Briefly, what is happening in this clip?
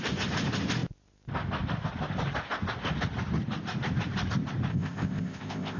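Two double-headed steam locomotives, NSW 36 class 4-6-0 No. 3642 and 59 class 2-8-2 No. 5910, working hard up a steep grade with fast, continuous exhaust beats.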